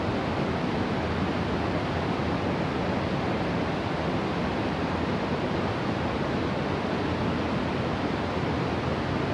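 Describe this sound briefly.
Waterfall and rocky mountain stream rushing over boulders: a steady, unbroken rush of water.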